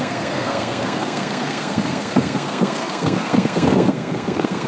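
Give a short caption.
Volkswagen Passat B5's 1.8-litre turbocharged four-cylinder AEB engine idling steadily.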